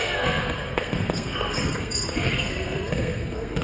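A basketball being dribbled on a hardwood gym floor during play, several short bounces, with shouting voices echoing in the large gym. The loudest moment is a shout right at the start.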